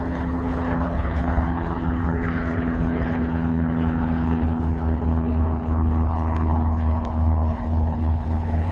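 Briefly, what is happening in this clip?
Loud, steady engine drone with a deep hum and a near-constant pitch.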